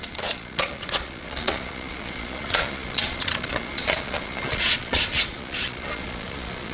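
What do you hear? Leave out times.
3D-printed support material being snapped and peeled away from inside a printed plastic mask.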